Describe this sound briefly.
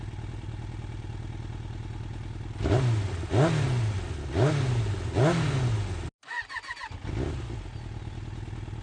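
Motorcycle engine idling steadily.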